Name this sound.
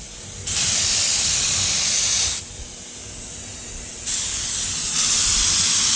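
spray paint can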